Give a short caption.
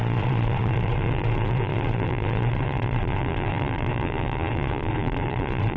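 Motorcycle engine running loudly and steadily while riding.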